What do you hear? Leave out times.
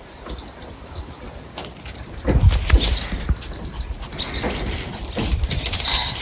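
Small birds chirping faintly, in short high calls.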